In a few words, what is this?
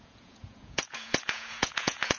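rifle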